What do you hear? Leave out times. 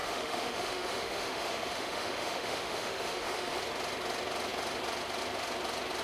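Steady, even hum of an electric motor running continuously in a woodworking shop, with no change in speed.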